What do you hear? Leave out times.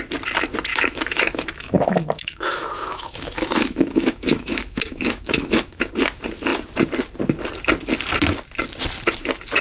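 Close-miked bites and chewing of crispy fried McDonald's chicken nuggets and breaded cheese sticks, a steady run of crunches and crackles with wet chewing between bites.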